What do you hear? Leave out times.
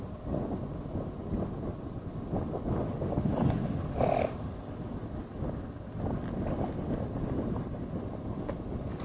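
Vehicle and road noise.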